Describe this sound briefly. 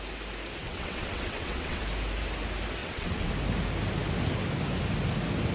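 Thunderstorm.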